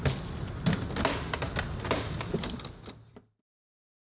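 A handful of short clicks and knocks over room noise, fading out and cutting to silence about three and a half seconds in.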